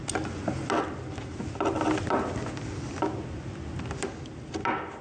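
Utility knife blade scoring a ring around the foil-wrapped plastic core of an RG-6 coax cable: irregular small clicks and light scraping, the sharpest click about four and a half seconds in.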